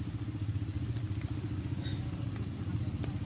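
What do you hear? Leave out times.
A steady low drone, like a motor running nearby, continues throughout.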